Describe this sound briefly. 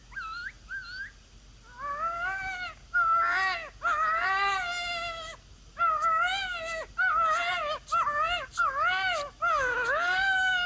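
Coyote yips and yelping howls blown on a triple-reed diaphragm howler call.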